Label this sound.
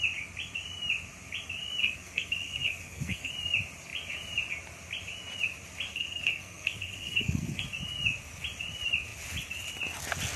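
bird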